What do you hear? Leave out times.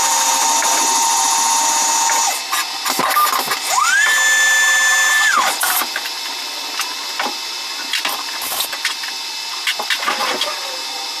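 Syil X7 CNC milling machine cutting under flood coolant, its audio sped up with the time-lapse footage: a steady high-pitched machining whine.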